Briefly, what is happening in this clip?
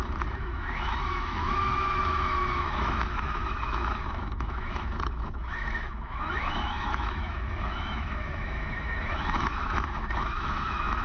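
Traxxas Raptor R RC truck's brushless electric motor and drivetrain whining, heard from a camera on the truck, the pitch rising and falling as the throttle is worked over a heavy low rumble.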